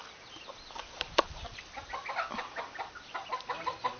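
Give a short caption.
Hens clucking in a quick run of short, repeated notes.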